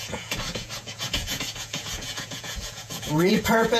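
Cardboard egg box being cut and handled: faint, irregular scratchy rasps and rubs. About three seconds in, a man's singing voice takes over.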